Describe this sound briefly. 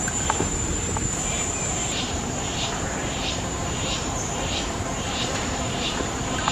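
Forest insects: a continuous high-pitched drone.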